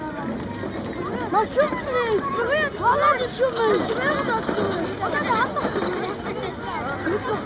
Standort: Auf der ehmaligen Start- und Landebahn, östliches Ende. Blick Richtung Nordwest.
Kurzbeschreibung: Fußballspielende Kinder, Passanten im Gespräch, Radfahrer, Wind.
Field Recording für die Publikation von Gerhard Paul, Ralph Schock (Hg.) (2013): Sound des Jahrhunderts. Geräusche, Töne, Stimmen - 1889 bis heute (Buch, DVD). Bonn: Bundeszentrale für politische Bildung. ISBN: 978-3-8389-7096-7